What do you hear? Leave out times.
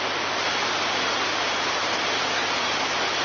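Steady rush of flowing water, with a faint steady high insect-like tone and light scattered chirps over it.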